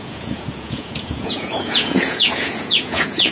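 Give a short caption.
Chickens calling: about ten short, high peeps, each falling in pitch, in two runs, with a few sharp clicks among them.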